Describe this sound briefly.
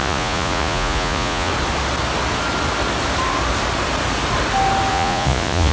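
Steady low hiss of room noise, with a few faint brief rustles as fingers handle wet hair.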